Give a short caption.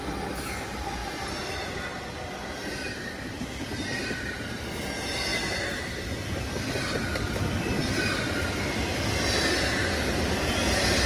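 A double-stack container freight train rolling past close by. Its wheels on the rails give a steady heavy rumble.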